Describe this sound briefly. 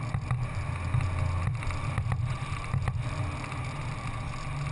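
Vehicle driving on a rough dirt track: a steady low rumble of engine, tyres and wind, broken by frequent sharp knocks and rattles from bumps.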